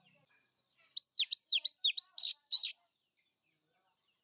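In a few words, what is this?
magpie-robin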